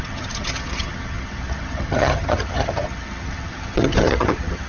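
Thin clear plastic wrapping crinkling and rustling in a few short spells as it is handled and pulled off a figure, about half a second, two seconds and four seconds in.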